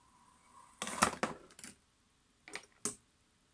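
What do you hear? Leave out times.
A tabletop marble-run chain-reaction machine at work: marbles and small wooden parts clacking, knocking and dropping one after another.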